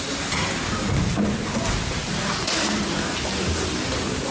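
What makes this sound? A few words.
children's voices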